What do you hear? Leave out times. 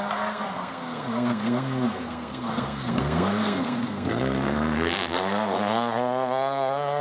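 Nissan Micra rally car's four-cylinder engine revving hard on gravel, the pitch climbing through each gear and dropping back at the gear changes, several times over.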